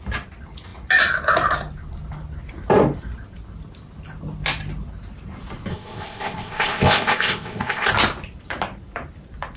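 Light tabletop handling sounds: a few clicks and a sharper knock about two and a half seconds in, then crinkling of a plastic ration-meal bag over the last few seconds.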